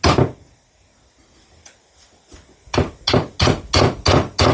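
Claw hammer striking a steel socket extension to punch the metal centrepiece out of an old shock absorber's mounting eye: two sharp blows, a pause of about two and a half seconds with a few light taps, then a quick run of blows about four a second.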